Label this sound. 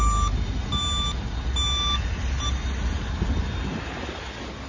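reverse alarm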